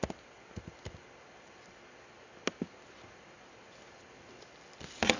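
Computer keyboard keys clicking a few at a time, then a quick run of keystrokes near the end: typing a web search.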